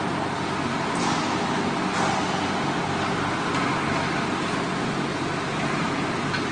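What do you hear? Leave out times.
Racquetball hits and bounces ringing in the enclosed court.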